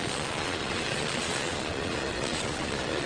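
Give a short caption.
Intermodal freight train cars loaded with truck trailers rolling past close by: a loud, steady rumble of steel wheels on rail with continual clickety-clack.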